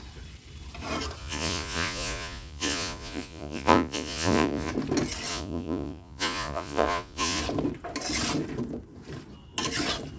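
Long metal spatula scraping and clattering against a metal karahi as chicken and pumpkin chunks are stirred and browned in spices, with some sizzling under it. The loudest clatter comes about three and a half seconds in.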